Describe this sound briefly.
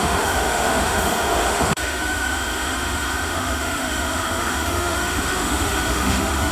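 Electric trains at a station: steady running noise with quick clicks from the wheels.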